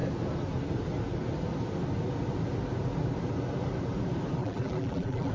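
Steady, loud rushing noise of commercial kitchen equipment that does not change.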